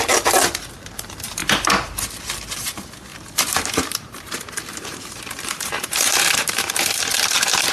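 Cellophane wrapping on a new stencil crinkling and tearing as it is cut open and pulled off. The rustles come in irregular bursts, with sharp crackles near the start and a denser stretch of crinkling through the last few seconds.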